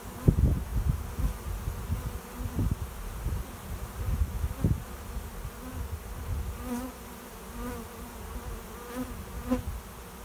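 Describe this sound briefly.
A swarm of honey bees buzzing: a dense, steady hum with single bees' buzzes swelling and fading as they fly close past, while the swarm moves into a swarm box. A few louder low rumbles come and go.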